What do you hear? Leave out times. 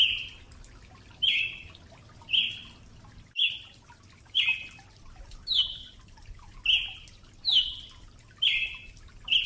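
Brazilian tanager (Ramphocelus bresilius) calling.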